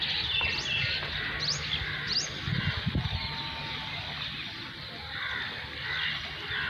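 Birds chirping, with short rising calls over a steady outdoor hiss. A few low thuds come about two and a half seconds in.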